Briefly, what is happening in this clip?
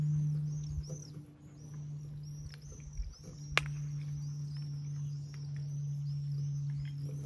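Small birds singing, a steady run of short, high, repeated chirps, over a steady low hum.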